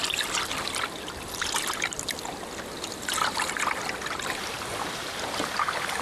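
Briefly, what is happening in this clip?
Kayak paddles dipping into river water: irregular small splashes with water trickling and dripping off the blades.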